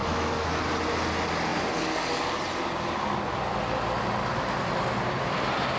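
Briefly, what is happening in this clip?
City road traffic: vehicles running along the street in a continuous wash of noise.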